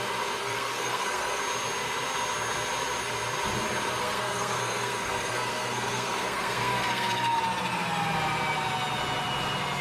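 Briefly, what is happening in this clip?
Electric pasta machine running steadily, its motor whining as the rollers turn to press a sheet of dough.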